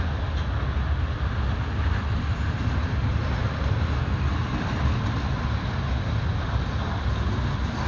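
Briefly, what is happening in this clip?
Loaded coal freight train rolling on the rails.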